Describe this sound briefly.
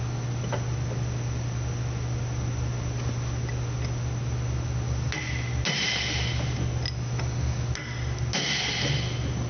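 Hammer striking a steel chisel against a bearing lock nut on a steel shaft, tightening the nut. A dozen or more sharp, ringing metal strikes at irregular intervals, over a steady low hum.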